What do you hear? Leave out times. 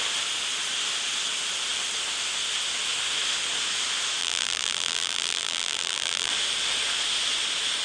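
Hitbox HBC45 plasma cutter's arc cutting through thick steel plate.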